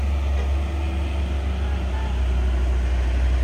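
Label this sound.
truck horn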